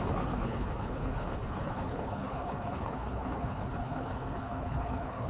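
Zürich city tram running past, a steady rumble and rail noise with a faint steady whine that comes in about halfway through.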